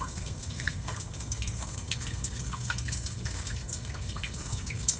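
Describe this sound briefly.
Meltwater dripping from icicles on the porch roof edge and from ice-coated trees: an irregular patter of many drips over a low steady rumble.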